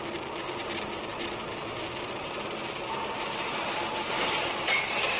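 Steady in-car engine and road noise from a moving car, recorded by its dash cam, with one sharp click near the end.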